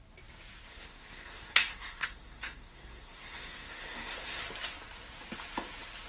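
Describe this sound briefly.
Sporadic small clicks, knocks and rustles from a person handling small objects and moving about a kitchen.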